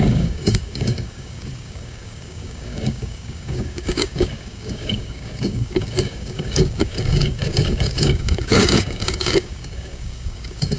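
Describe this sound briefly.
Sewer inspection camera and its push cable knocking and scraping irregularly against corroded cast iron drain pipe as the camera is worked along it, over a low rumble.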